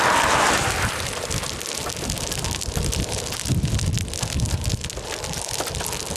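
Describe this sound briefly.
Gusty wind buffeting the microphone over a steady hiss of storm rain and wind.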